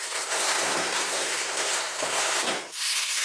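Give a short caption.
Plastic vacuum bag and wax paper crinkling and rustling in uneven surges as they are pulled away and peeled off a wooden board.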